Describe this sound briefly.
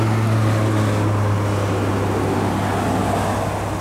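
A motor vehicle passes on the road.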